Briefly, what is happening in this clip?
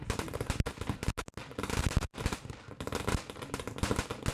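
Ground-level consumer fireworks going off.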